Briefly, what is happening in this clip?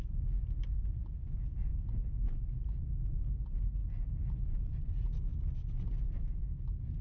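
Low in-cabin rumble of a Volkswagen T-Cross 200 TSI's 1.0-litre turbo three-cylinder engine and road noise while driving slowly.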